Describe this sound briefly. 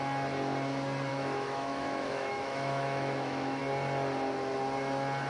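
Small engine running steadily at a constant speed, a level droning hum.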